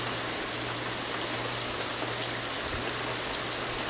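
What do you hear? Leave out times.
A steady, even hiss like rain.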